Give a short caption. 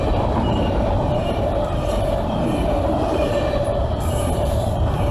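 CSX double-stack intermodal train's container well cars rolling past close by.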